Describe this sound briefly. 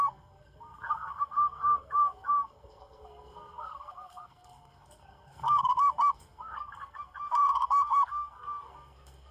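Local Indonesian zebra dove (perkutut) cooing loudly.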